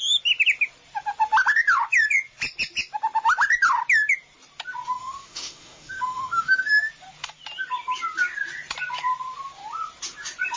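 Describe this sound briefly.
White-rumped shama (Bornean murai batu) singing: loud, varied whistled phrases with sliding notes and quick trills, broken by short pauses and mixed with sharp clicking 'kretekan' notes.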